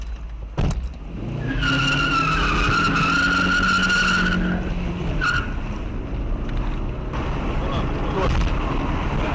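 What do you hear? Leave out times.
Inside a police patrol car, the engine and road noise run throughout.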